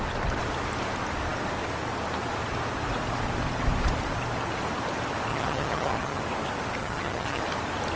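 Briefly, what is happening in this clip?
Steady rush of moving river water, with a faint low steady drone underneath.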